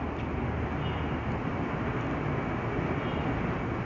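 Steady background noise: an even rumble and hiss with no distinct events.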